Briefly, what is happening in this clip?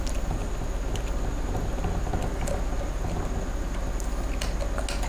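Precision screwdriver driving a tiny screw into the plastic pop-up flash housing of a Canon EOS 200D: about half a dozen sharp, scattered clicks of the bit and screw. Underneath is a steady hum and hiss with a faint, constant high whine.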